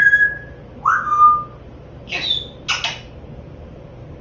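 African grey parrot whistling: two held whistles, each sliding down in pitch and then holding steady, followed by two short, harsher calls a couple of seconds in.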